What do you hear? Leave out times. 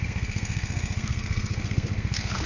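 A small engine runs steadily with a rapid, even low putter throughout.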